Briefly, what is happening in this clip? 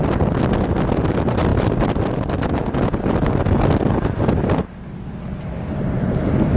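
Cabin sound of a moving Toyota: engine and road hum.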